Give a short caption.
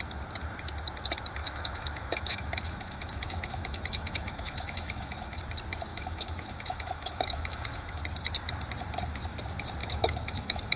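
A utensil stirring thin instant mashed potatoes in a steel camp cup.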